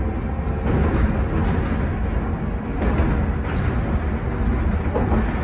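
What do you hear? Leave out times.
A 1928 Kawasaki-built wooden tram with nose-suspended traction motors running along the track.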